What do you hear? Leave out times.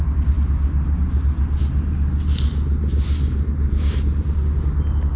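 A steady low rumble.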